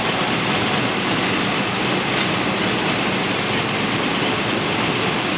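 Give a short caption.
Fire apparatus engines and pumps running at the scene in a steady drone.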